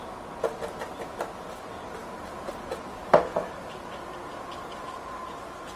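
A paintbrush tapping and clicking against a watercolour palette while paint is mixed: scattered light taps, the loudest about three seconds in, over a faint steady hum.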